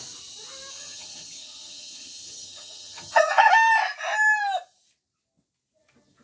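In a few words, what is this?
rooster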